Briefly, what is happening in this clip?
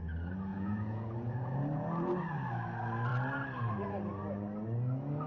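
Citroën Saxo's engine revving up and dropping back again and again as the car is driven hard through a slalom course, with tyres squealing.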